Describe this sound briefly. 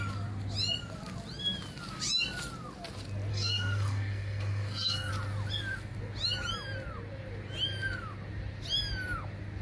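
Kittens meowing over and over.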